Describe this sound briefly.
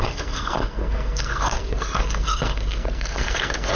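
Crushed ice being chewed: rapid, closely spaced crunching and crackling of ice between the teeth, with a steady low hum underneath.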